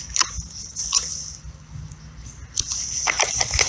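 Close handling of a small plastic bait container of maggots: sharp clicks and rustles of the container as fingers work at its top, two single clicks early and a quick run of them near the end.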